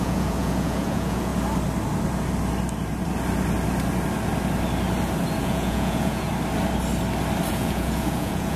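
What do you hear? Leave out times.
Fire apparatus engines running steadily at the scene, a loud continuous rumble with a faint steady whine above it, broken by two abrupt jumps where the footage is cut.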